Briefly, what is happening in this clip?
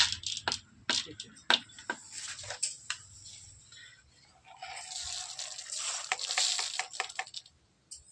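Crinkling of a plastic sheet and scattered clicks.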